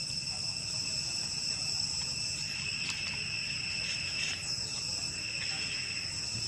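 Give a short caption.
Steady chorus of insects: several shrill tones holding an even pitch without a break, over a low, steady rumble.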